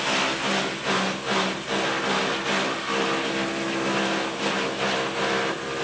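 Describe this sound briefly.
Skorpion 350 EB4 drum wood chipper and its chip blower running loud and steady, with a constant machine hum and rush of air, and irregular sharp cracks and clatter throughout as wood offcuts are chipped.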